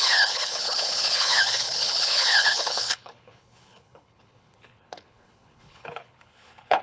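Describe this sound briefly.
Power drill with a step bit boring a bulkhead-fitting hole of about 3/4 inch through a van's rear light housing: a short burst.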